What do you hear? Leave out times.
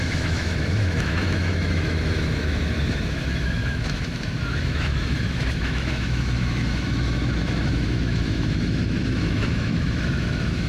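Motorcycle engine running under way on the road, heard from the rider's seat.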